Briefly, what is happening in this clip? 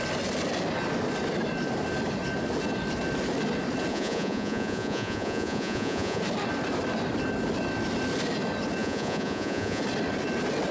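Freight cars of a fast BNSF intermodal train rolling past at speed, the wheels clattering over the rail joints in a steady repeating rhythm, with a thin steady high whine over the rumble.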